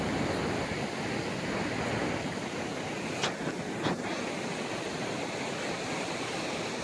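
Steady surf washing on a sandy beach, with wind buffeting the microphone. Two brief faint clicks come about halfway through.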